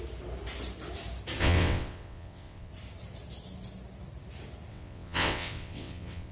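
Grooming scissors snipping a schnauzer's coat in a run of faint, quick clicks. Two louder knocks with a rush of noise come through, the loudest about two seconds in and a weaker one about five seconds in.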